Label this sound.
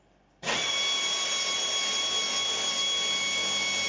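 air ratchet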